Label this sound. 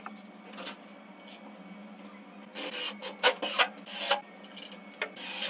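cordless drill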